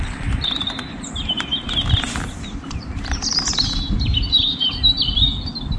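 A small songbird twittering in short warbling phrases from about half a second in until near the end, over a steady low rumble.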